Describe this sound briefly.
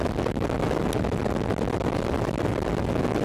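Engine of a Kawasaki 250cc sport bike running at speed, mixed with wind rushing over the microphone.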